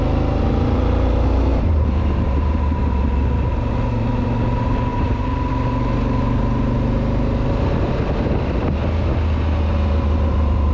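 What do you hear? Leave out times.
Yamaha XT1200ZE Super Ténéré's 1199 cc parallel-twin engine running while the bike is ridden, with wind and road noise.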